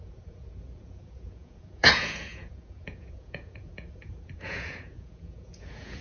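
Three breathy puffs close to the microphone: a sharp, loud huff about two seconds in, a softer one about four and a half seconds in and a faint one shortly after, with a few faint clicks between them.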